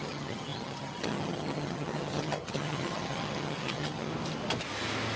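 A car's engine running with street noise around it, picking up about a second in. A few sharp knocks come from the car door being handled and shut, a pair near the middle and one near the end.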